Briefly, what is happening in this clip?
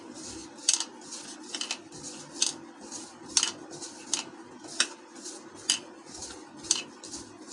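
Hand rubbing flour and oil together in a ceramic bowl.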